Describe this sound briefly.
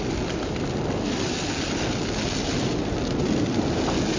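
A building burning fiercely, its flames giving a dense, steady crackle and rush.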